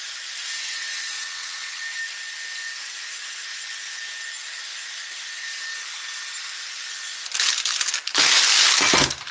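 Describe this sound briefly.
Thin plastic delivery bag rustling and crinkling loudly in bursts as it is untied and pulled off a pizza box.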